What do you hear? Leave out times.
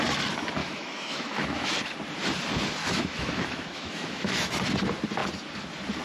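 Bed sheets and a bulky bag of bedding rustling and swishing as they are handled and spread over a mattress, with a few soft knocks.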